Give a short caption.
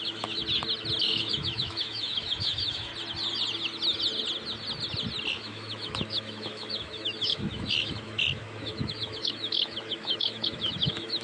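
A pen of young Sonali chicks peeping without pause, many short high peeps overlapping, with scattered low thumps and a faint steady hum underneath.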